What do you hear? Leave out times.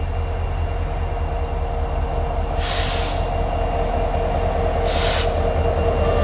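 Freight train rolling past with a steady low rumble of wheels on rail. After a cut, Norfolk Southern diesel locomotives approach and pass close by, their engines running with a steady drone.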